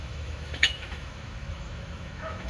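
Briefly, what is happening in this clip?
A few sharp clicks and knocks.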